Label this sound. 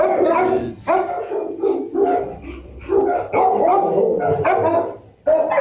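dog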